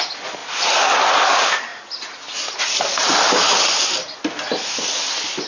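Loading in an SUV's cargo area: a sharp knock at the start, then three long rustling, scraping sweeps as items are slid and shifted around the cargo floor.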